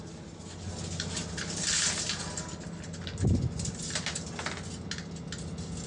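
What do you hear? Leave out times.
Metal sounding tape being run down a ballast tank's steel sounding pipe: irregular rattling, scraping and clinking as the tape unreels and its weight knocks against the pipe.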